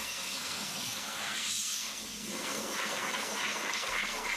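Compressed-air blow gun blowing scuffing dust off a freshly scuffed alloy wheel before painting. It makes a steady, loud hiss that cuts off suddenly at the end.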